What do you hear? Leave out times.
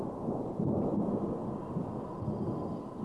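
Thunder.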